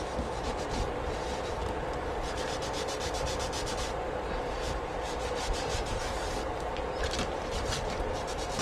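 A hand rubbing a crumpled wipe over paper through the openings of a stencil, in quick runs of short scrubbing strokes. A steady low hum runs underneath.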